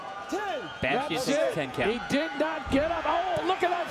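A man's raised voice calling out in quick, arching phrases, with a few sharp knocks mixed in.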